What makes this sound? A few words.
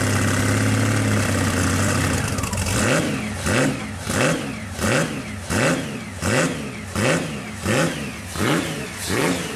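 race car engine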